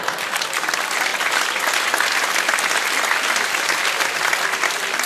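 Theatre audience applauding steadily, many hands clapping at once, at the end of a live comedy sketch.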